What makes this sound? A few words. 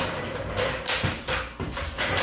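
floor jack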